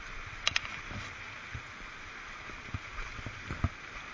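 Steady rush of white water running through a river riffle, with scattered sharp ticks and a few low knocks from pushing through tall grass on the bank.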